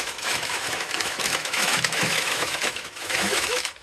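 Tissue paper crinkling and rustling as it is pulled out of a cardboard box and unwrapped from a small boxed ornament.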